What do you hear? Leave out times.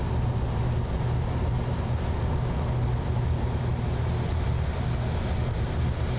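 Steady low engine drone from a light tow plane, heard from inside a glider's cockpit during an aerotow climb, under a constant rush of air noise.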